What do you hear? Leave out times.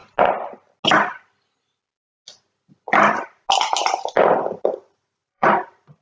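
Backgammon checkers clacking against one another and onto the board as a hand plays moves quickly, in bursts of sharp clicks.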